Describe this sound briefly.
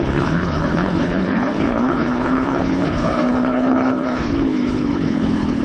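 Yamaha dirt bike engine revving up and down as it is ridden round a motocross track, its pitch climbing and dropping repeatedly with the throttle, heard close from the rider's own camera.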